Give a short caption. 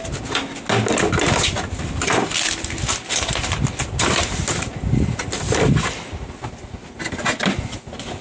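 Handling of a Festool Systainer plastic tool case as the Domino DF500 joiner, its cord and papers are packed into it: scattered clicks, knocks and rustles.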